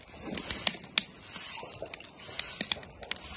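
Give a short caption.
Scattered sharp pops and crackles of fireworks going off at irregular intervals.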